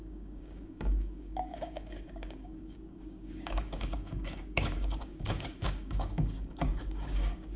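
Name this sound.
pouring water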